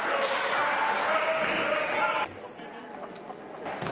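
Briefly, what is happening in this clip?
Basketball dribbling and bouncing on a hardwood gym floor, with indistinct voices calling out, ringing in a large gym.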